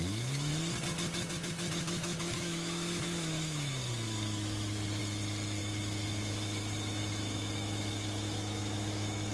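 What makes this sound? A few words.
fire pump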